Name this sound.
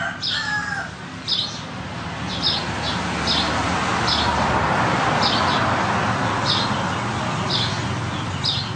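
rooster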